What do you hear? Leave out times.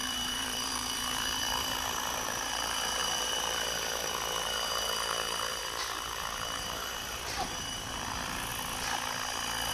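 Electric 600-size RC helicopter (HK600GT with a 1200KV brushless motor) in flight: a steady high motor-and-gear whine over the rotor hum.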